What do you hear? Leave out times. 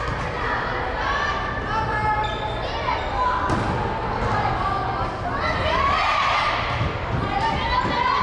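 Voices of players and spectators calling and shouting during a volleyball rally, echoing in a gymnasium, with several sharp smacks of the ball being hit.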